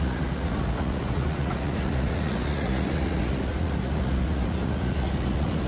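Busy city-street traffic: a steady low rumble of passing vehicles, with a faint higher hiss briefly in the middle.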